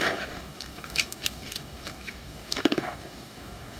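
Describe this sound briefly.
Hands handling a small plant's root ball and potting substrate in plastic pots: irregular soil crunching and rustling.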